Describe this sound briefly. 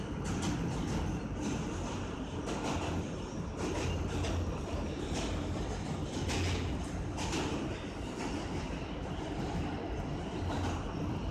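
R160 subway train running through a tunnel, heard from inside the cab.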